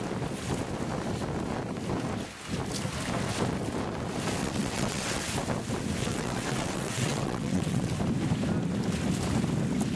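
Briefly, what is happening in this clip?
Wind buffeting the microphone, a loud, continuous rumble over the sound of open water, with small dips and surges.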